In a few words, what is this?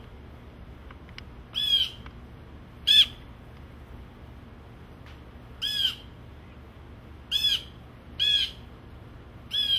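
blue jay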